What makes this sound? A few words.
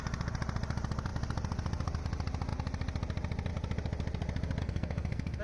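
boat engine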